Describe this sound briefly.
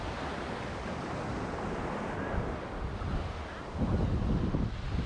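Surf washing onto a beach, with wind buffeting the microphone in gusts that give a shifting low rumble.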